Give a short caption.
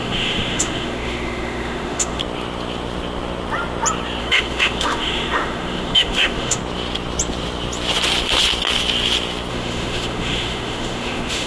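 Nuthatches calling in quick runs of short, repeated nasal notes among scattered high chirps.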